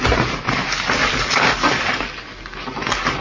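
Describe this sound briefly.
Plastic bubble wrap crinkling and crackling as a wrapped package is handled and cut open, with irregular crackles and sharper snaps coming in uneven clusters.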